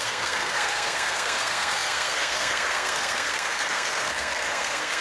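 Model freight train's cars rolling along the layout track: a steady, even rolling noise.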